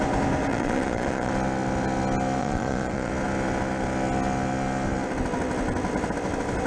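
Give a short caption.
Lambretta SX200's single-cylinder two-stroke engine running under way after its dyno setup.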